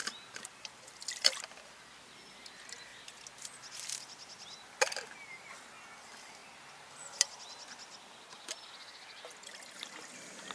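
Metal camping cookware clinking as a pot and its lid are handled, with a few sharp clinks. Near the end, water is poured from a bottle into the pot.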